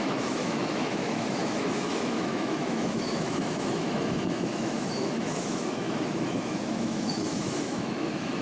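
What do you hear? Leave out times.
Hankyu electric train running slowly past the platform close by: a continuous rumble with a steady low hum and regular clicks of the wheels over rail joints.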